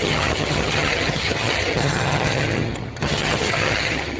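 Gunfire from a line of rifles on a firing range: many shots overlapping in a dense, continuous crackle, easing off near the end with one sharp shot just before it closes.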